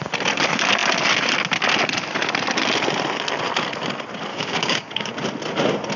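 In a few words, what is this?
dog food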